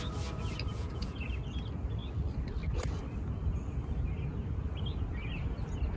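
Outdoor ambience with small bird chirps over a steady low background noise, and one sharp click about two and a half seconds in.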